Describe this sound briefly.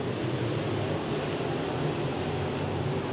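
A pack of open-wheel dirt-track modified race cars running their V8 engines at racing speed around the oval, a steady blended engine noise.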